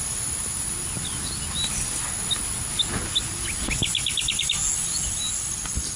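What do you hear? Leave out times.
Insect chorus of steady high-pitched trilling, with scattered short high chirps.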